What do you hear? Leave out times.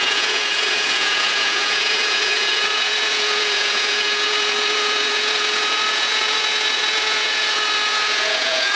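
Electric grinder clamped in a lathe toolpost running at speed, its pink grinding stone grinding a steel arbor turning in the chuck.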